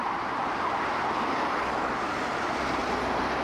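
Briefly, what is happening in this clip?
Police car siren on a rapid yelp, its pitch sweeping quickly up and down.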